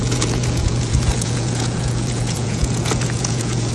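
Burger patties faintly crackling and spitting as they cook on a foil-covered grill, over a steady low hum.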